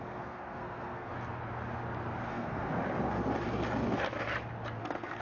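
Skateboard wheels rolling on street asphalt, a rough rumble that grows louder past the middle, with a few short clicks from the board about four seconds in.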